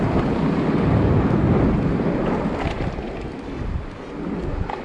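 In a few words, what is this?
wind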